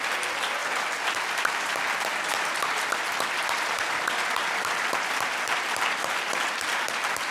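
Audience applauding, with one person's hand claps close to the microphone standing out as sharp, regular claps about three a second from about a second in.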